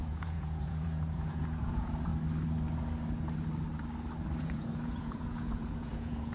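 Footsteps on hard ground over a steady low mechanical hum, with a short bird chirp about four and a half seconds in.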